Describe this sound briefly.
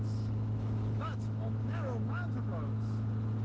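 The Innocenti Coupé's 1098 cc four-cylinder engine pulling the car under acceleration.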